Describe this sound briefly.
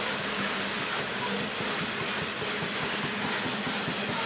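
Loaded coal hopper wagons rolling steadily past on steel rails, a continuous rumble of wheels on track, with the steady drone of two Aurizon 5000 class diesel-electric locomotives working ahead of them.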